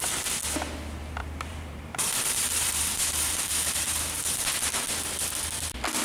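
Electric arc welding on a steel column: the arc's continuous crackling sizzle, which stops for about a second and a half near the start and then picks up again, over a low hum.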